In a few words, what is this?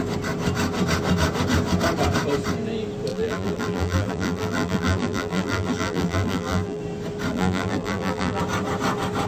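hand saw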